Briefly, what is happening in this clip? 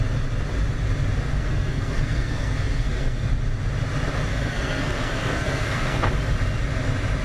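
Steady rush of airflow over a glider's canopy heard inside the cockpit, a deep even rumble with a hiss above it and no engine.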